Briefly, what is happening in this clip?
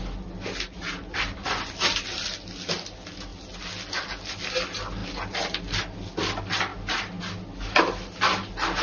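Ceramic wall tile being bedded into combed tile adhesive: gloved hands rubbing and shifting the tile against the wall, with irregular light taps of a rubber mallet.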